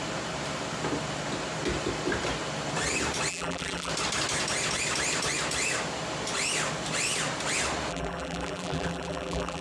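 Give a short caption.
Hand-operated food chopper chopping salsa ingredients: a busy run of rapid clicks and short whirring sweeps, a thump.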